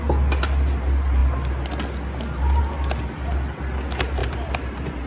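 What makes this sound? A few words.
cooking pot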